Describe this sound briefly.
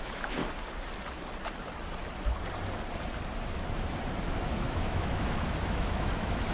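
Small sea waves breaking and washing up onto a sandy beach.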